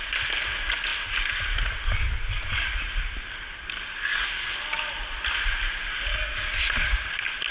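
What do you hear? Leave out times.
Ice skate blades hissing and scraping across the rink surface, with a low rumble and sharp clacks of hockey sticks and puck.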